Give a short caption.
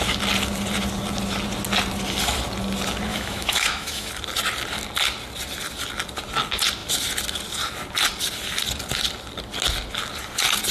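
Gloved hands kneading a sticky chocolate truffle mixture in a glass bowl.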